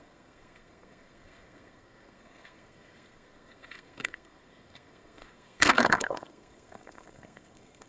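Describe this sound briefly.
Sea water sloshing and gurgling around a camera at the surface of choppy water.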